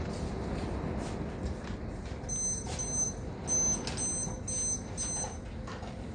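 Lightning detector beeping, a run of short high-pitched beeps, mostly in pairs, starting about two and a half seconds in; each pair signals a lightning strike within 15 miles. Under it, the steady hiss of heavy rain.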